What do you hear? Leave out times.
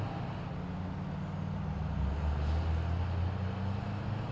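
A flatbed tow truck's engine running steadily.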